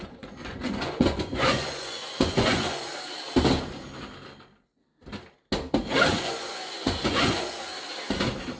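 Tin-plate Nomura (TN) Chevrolet Impala friction toy car pushed along a wooden tabletop, its friction flywheel and gears whirring. It runs twice, about three seconds each time, with a short silent gap between.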